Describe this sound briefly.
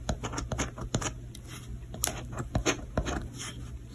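A coin scraping the coating off a scratch-off lottery ticket in short, irregular, faint strokes.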